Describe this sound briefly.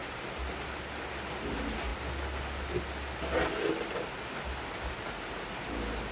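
Steady rushing hiss of water.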